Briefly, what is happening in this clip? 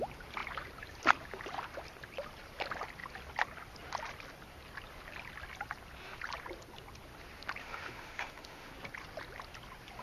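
Small waves lapping and splashing against a kayak's hull on choppy water: a continuous run of small, irregular splashes.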